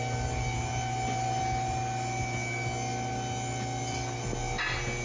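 Electric pump motor of a car lift running with a steady hum, raising the car. A brief sharp clack comes near the end.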